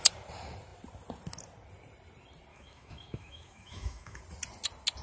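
Sharp mouth clicks made to call a squirrel in for food: three near the start and a quick run of about eight near the end. Faint bird chirps sound in the quiet stretch between.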